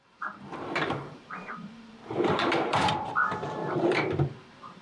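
Hands rummaging through a tool chest drawer full of metal parts, with clatters and knocks that are loudest about three seconds in. A brief ringing tone follows just after.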